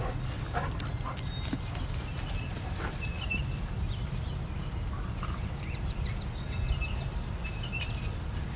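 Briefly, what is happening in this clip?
A steady low rumble with faint high chirps.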